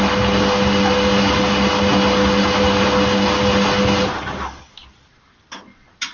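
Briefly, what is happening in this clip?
Candy Grandó washing machine on a delicates wash: the motor turns the drum with a steady hum over the rush of the tumbling washload.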